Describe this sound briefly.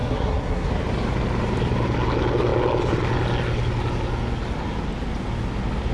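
Steady low hum of outdoor city ambience, traffic and building machinery.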